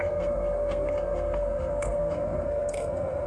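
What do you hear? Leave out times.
Close-up chewing of raw okra pods dressed with mayonnaise: many small crunches and wet mouth clicks.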